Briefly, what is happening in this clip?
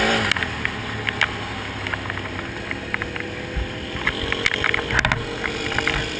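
Can-Am ATV engine running on a rough dirt track, with a constant clatter of clicks and knocks from the ride.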